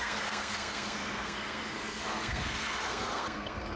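A vehicle engine running steadily under a noisy rumble, with a single low thump about two and a half seconds in.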